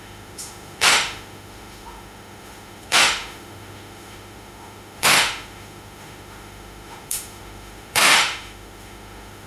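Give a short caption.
High-voltage sparks snapping across the electrode gap of a DIY spark generator built to ignite a small jet engine.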